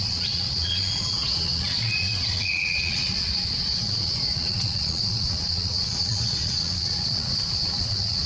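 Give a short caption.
Steady high-pitched insect drone, with short chirps breaking in a few times over a low background rumble.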